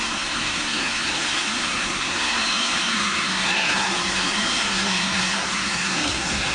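A robot vacuum cleaner running with a steady whir and hiss, and a kitten giving one short meow about three and a half seconds in.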